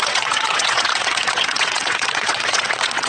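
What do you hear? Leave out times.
Crowd applauding, with the steady clapping of many hands.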